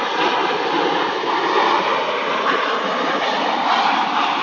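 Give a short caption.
Boeing 787-9 jet engines of an airliner passing close overhead on landing approach.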